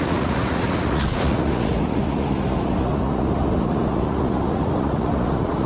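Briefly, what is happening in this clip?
Steady rush of surf breaking on a sandy beach, with wind on the microphone.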